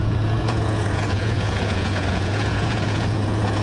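Ski-Doo snowmobile's two-stroke E-TEC engine running at a steady low speed, a constant drone with a strong low hum, along with the noise of the ride.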